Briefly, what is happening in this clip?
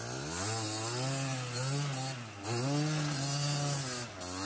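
Small Rusi trail motorcycle engine revving hard in repeated surges.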